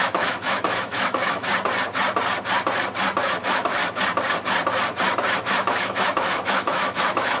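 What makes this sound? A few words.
handsaw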